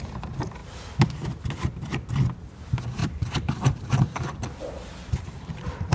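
Plastic battery-box cover being unclipped and lifted off by hand: a series of irregular light clicks and knocks of hard plastic.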